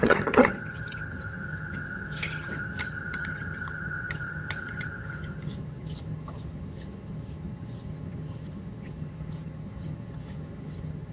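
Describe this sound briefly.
Tail cap being fitted and screwed onto a Supfire A2 metal LED flashlight.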